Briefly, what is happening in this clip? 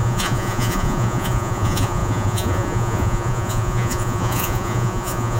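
Eating sounds: a few scattered soft clicks from chewing and from a spoon and fork against a plate, over a steady low hum.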